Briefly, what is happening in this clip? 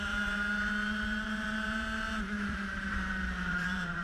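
Racing kart's engine heard from on board.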